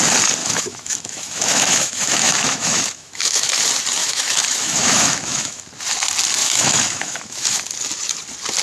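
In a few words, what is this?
plastic sack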